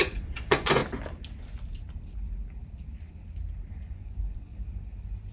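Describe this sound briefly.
Light, scattered clicks and taps of hair tools being handled, a flat iron and a tail comb working through short hair, over a steady low hum. There are a few louder short noises.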